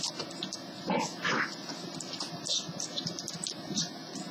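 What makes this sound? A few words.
laptop keyboard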